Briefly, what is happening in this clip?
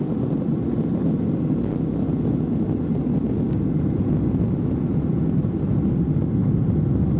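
Boeing 737-700's CFM56-7B engines at takeoff thrust, heard inside the cabin.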